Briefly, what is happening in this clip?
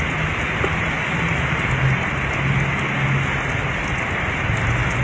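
Steady rain falling on surfaces.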